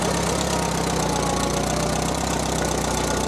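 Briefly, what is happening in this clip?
Allis-Chalmers B tractor's four-cylinder engine running steadily as the tractor drives.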